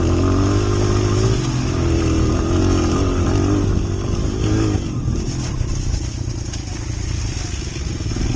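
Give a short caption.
Small single-cylinder four-stroke trail motorcycle being ridden off-road, its engine revving up and dropping back over and over as the throttle is opened and closed.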